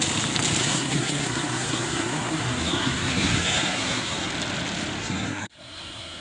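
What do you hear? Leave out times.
Road traffic noise along a rain-wet road.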